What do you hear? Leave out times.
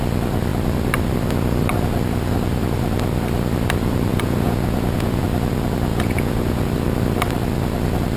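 Underwater sound over an oyster bed: a steady low hiss and rumble, with scattered sharp clicks at irregular intervals.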